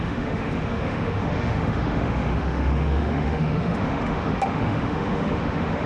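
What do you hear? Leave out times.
Steady outdoor traffic and engine noise at a gas station forecourt, with a low hum.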